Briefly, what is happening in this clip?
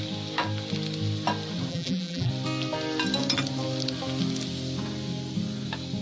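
Batter-coated cauliflower florets sizzling as they deep-fry in hot oil in a kadai, with a few sharp clinks of a metal slotted skimmer against the pan as the fried pieces are lifted out.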